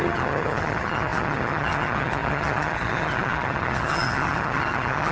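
Steady outdoor noise: a constant low rumble with hiss up to middle pitches, like wind on the microphone mixed with road traffic, with a few faint short chirps.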